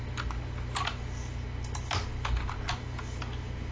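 Computer keyboard keys pressed a few times: scattered, separate clicks with gaps between them, over a low steady hum.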